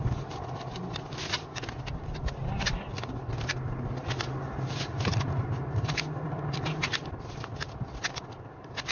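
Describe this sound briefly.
Dry yard debris rustling and crackling as it is handled, with many irregular sharp snaps.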